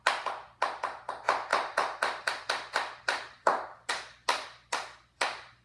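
Hand claps, about three a second and slightly uneven, each one sharp and quickly fading, from a child sitting on the floor.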